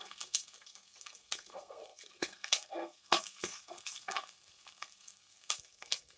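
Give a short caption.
Chopped onions dropped into hot mustard oil in a kadai.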